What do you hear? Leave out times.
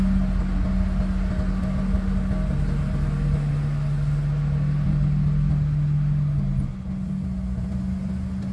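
Diesel engines of Sakai TS150 pneumatic-tyre road rollers running steadily as they compact fresh asphalt.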